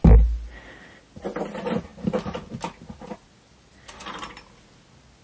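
A single low thump just after the start, then scattered light clicks and rustles of fabric and thread being handled at a sewing machine; the machine itself is not running.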